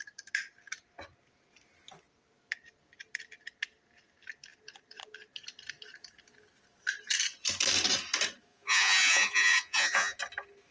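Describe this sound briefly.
Screwdrivers and plastic toy train wagon parts clicking, scraping and clattering on a tabletop as a wagon is taken apart.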